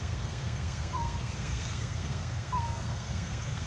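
Steady low rumble with a bird's short clear note, repeated twice about a second and a half apart.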